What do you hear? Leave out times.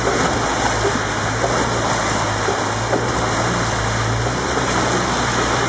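Safari four-wheel-drive vehicle driving through shallow floodwater: the engine runs with a steady low hum under a constant wash of splashing water and wind on the microphone.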